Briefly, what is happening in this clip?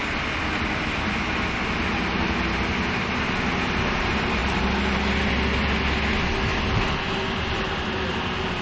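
Karosa B931 city bus with a Renault MIHR diesel engine and ZF 4HP 500 automatic gearbox, heard from inside the passenger cabin as it drives along. The engine rumble and the tyre and road noise run steadily, and the engine pitch drifts gently.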